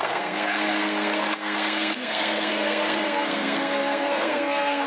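Jet ski engines running flat out in a race: a loud, steady high-pitched drone whose pitch wavers briefly about two seconds in.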